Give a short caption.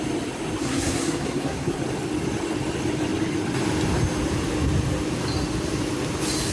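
CNC lathe cutting a 30 mm pitch helical groove with a 5 mm grooving tool in a thread cycle: a steady machine hum.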